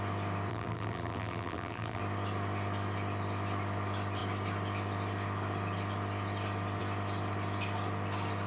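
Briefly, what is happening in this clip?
Water rushing out of a LEGO model dam's open sluice gate and splashing into the basin below, a steady gushing with a low hum underneath.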